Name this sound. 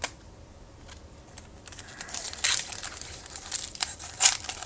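card pack wrapper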